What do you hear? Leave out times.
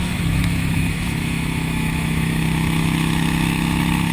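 Cruiser motorcycle engine running under way from the rider's seat, with wind rush.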